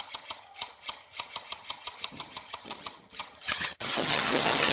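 Airsoft guns firing, a fast uneven string of sharp clicks at about five a second. About four seconds in it cuts to louder, steady scuffing and rattling of players running across a rubble-strewn floor.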